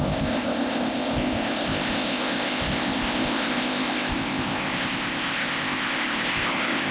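Pacific Ocean surf breaking and washing over a rocky shore, a steady rush of waves that swells louder about six and a half seconds in, with intermittent low wind rumble on the microphone.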